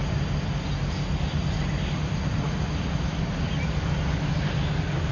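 Steady low outdoor background hum with a faint, steady high-pitched whine, and a few faint chirps; no club strike.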